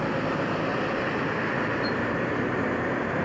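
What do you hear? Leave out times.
Diesel engine of a Peterbilt semi truck running steadily at low speed.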